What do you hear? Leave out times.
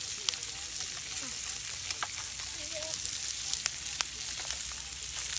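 Fish sizzling on a hot corrugated metal sheet over a wood fire: a steady hiss with scattered pops and crackles.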